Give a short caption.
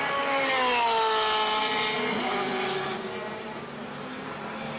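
Several endurance-racing sports-prototype cars pass at speed one after another, their engines running hard.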